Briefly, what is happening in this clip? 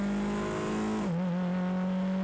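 Formula 4 single-seater's engine pulling hard through the gears: the pitch climbs steadily and drops sharply at each upshift.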